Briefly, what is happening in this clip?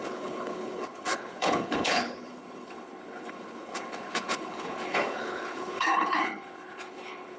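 Microwave oven in use: clunks and rattles of its door and a glass bowl, several times.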